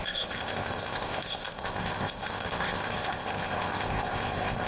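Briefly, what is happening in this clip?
Cooking on a camp stove: jarred rosé sauce being poured and stirred into a pot of pasta, with sizzling and light clinks of the jar and utensil against the metal pot over a steady rushing background.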